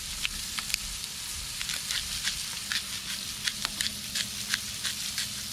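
Whole pompano sizzling on aluminium foil over hot charcoal, a steady hiss, with scattered sharp clicks as a disposable pepper grinder is twisted over the fish.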